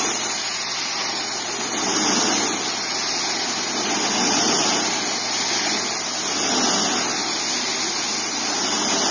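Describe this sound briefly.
High-pressure washer jet blasting water onto a concrete floor: a loud, steady hiss of spray.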